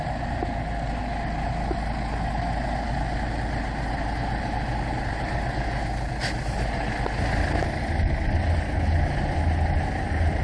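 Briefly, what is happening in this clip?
Diesel engines running: the engine of an 8060 rice combine harvester as it drives down off a low-loader trailer, with a truck idling.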